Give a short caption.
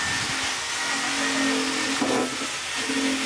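Steady mechanical background noise with a thin, constant high whine, like a motor running, under faint distant voices, with a couple of light clicks.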